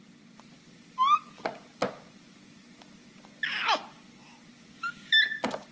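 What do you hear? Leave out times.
A baby of about eight and a half months squealing and babbling in short high-pitched bursts with pauses between.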